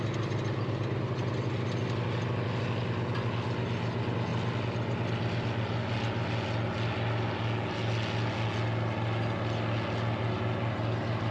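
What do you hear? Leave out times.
Large John Deere diesel tractor running steadily under load as it pulls a disc harrow through dry soil: a continuous, even engine drone.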